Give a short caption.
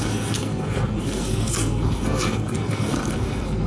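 Close-up biting and chewing of crispy roasted pork hock, with scattered small crunches and clicks.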